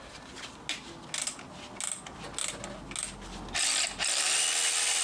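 Cordless ratchet undoing an engine ground bolt. A few single ratchet clicks come about every half second as the head is worked by hand, then the motor runs steadily for about two seconds from about four seconds in.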